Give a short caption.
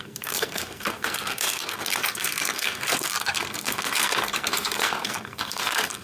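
Clear plastic packaging of a boxed doll accessory set crinkling and crackling as hands handle it and work it open, in quick irregular crackles with brief lulls.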